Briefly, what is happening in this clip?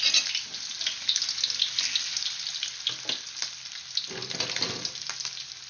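Raw ground-meat patties sizzling in shallow hot oil in a wok, a steady dense crackle.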